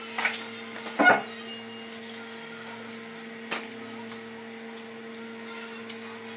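A few scattered light knocks and clinks of dishes and tableware handled while eating; the loudest comes about a second in, and single ones follow later. A steady low hum runs underneath.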